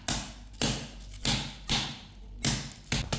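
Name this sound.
meat mallet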